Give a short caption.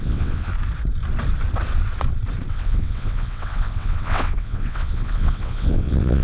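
Mountain bike descending a rough enduro trail: a steady low rumble of wind and tyres on dirt and rock, with frequent knocks and rattles from the bike jolting over bumps.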